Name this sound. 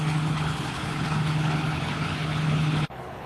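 combine harvester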